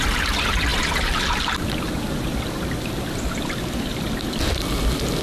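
Small creek running steadily, a continuous trickling rush of water.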